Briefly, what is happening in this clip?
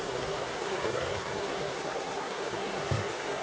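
Steady, even rush of the Rinka waterfall's falling water, with some irregular low wind buffeting on the microphone.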